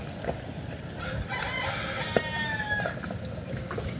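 A rooster crowing once, faintly, about one and a half seconds in. It is one drawn-out call that drops slightly in pitch at the end.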